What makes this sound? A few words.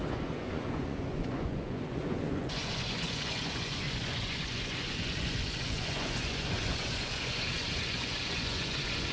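frying oil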